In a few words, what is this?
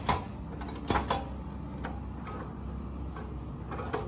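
hydraulic breaker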